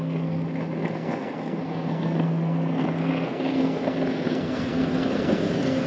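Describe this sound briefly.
Jet boat engine running at speed, with water rushing under the hull.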